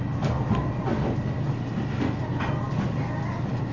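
A person chewing a mouthful of rice, with a few light clicks, over a steady low background hum.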